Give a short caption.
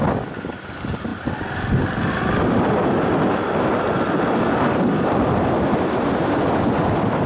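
Moving motorcycle.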